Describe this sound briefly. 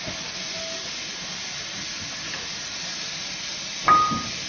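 BR Standard Class 4 2-6-0 steam locomotive with a steady hiss of steam escaping from around its cylinders and wheels.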